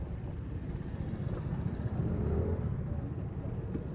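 Wind buffeting the microphone during a bicycle ride: a loud, uneven low rumble that flickers without letting up.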